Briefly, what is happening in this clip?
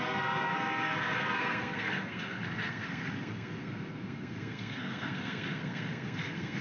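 Freight locomotive air horn sounding three long blasts.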